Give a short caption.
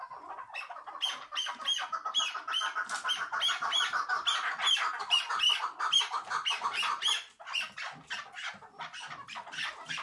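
Caged chukar partridges giving the hıngırma call: a fast, continuous chatter of rapid pulses that runs on with only brief breaks.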